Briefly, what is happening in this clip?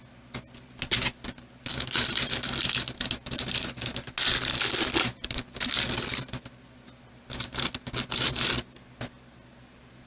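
Foil booster pack of trading cards being torn open and crinkled by hand.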